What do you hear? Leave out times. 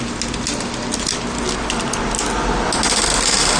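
Irregular small metallic clicks and ticks of a screwdriver working the corner screws of a PS3 Slim Blu-ray drive's laser rack.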